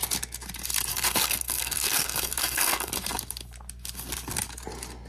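A trading card pack wrapper being torn open and crinkled by hand, a dense crackling that lasts about four seconds and then dies down.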